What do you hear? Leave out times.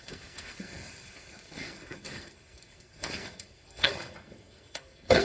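Compost sliding and tumbling out of a tipped poly wheelbarrow tray into a dug hole.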